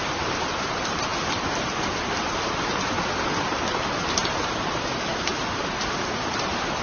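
Steady rain falling, with scattered sharp ticks of single drops striking close by.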